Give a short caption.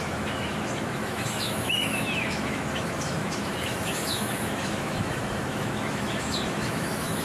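Outdoor ambience.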